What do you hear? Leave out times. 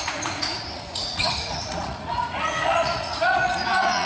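A basketball being dribbled on a hardwood gym floor, with the indistinct voices and shouts of players and spectators echoing around the hall.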